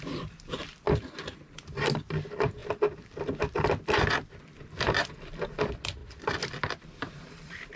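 A Canon Selphy CP1300's power adapter and coiled power cord being handled in a cardboard box. Irregular light clicks, taps and rustles come from the cord and its plugs.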